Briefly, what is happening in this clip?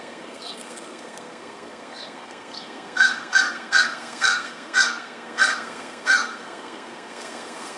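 Outdoor birdsong.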